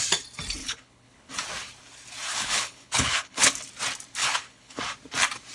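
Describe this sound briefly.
Silicone spatula stirring and scraping puffed rice through melted marshmallow in a nonstick frying pan: a steady run of short scrapes and dry rustles.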